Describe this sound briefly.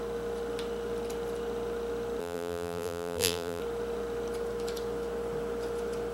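Steady faint electrical hum with a few small plastic clicks and taps.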